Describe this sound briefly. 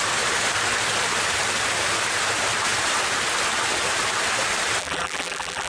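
Small woodland waterfall splashing over rocks into a stream, a steady rush of water.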